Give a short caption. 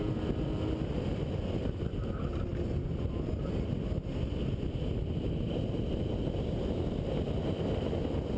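BMW 328i being driven hard through an autocross course: a steady, loud rush of engine, tyre and wind noise. Short steady tones break through now and then.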